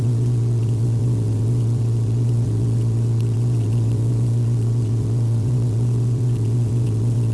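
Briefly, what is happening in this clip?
A steady low electrical hum with a stack of evenly spaced overtones, unchanging in pitch and level.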